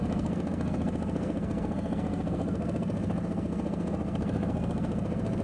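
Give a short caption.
Inboard engine of a wooden river trawler running steadily at constant speed, a low, even drone with no change in pitch.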